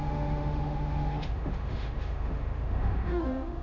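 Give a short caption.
Boat engines running slow during docking, a steady low rumble.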